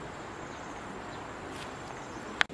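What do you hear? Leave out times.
Steady rushing of a flowing stream.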